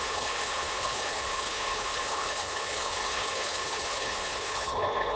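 Airbrush spraying thinned acrylic paint: a steady hiss of air that cuts off suddenly about five seconds in, leaving only faint steady tones.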